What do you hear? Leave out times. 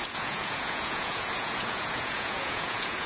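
Steady rushing of running water over a rocky streambed.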